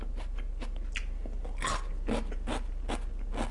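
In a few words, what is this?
chewing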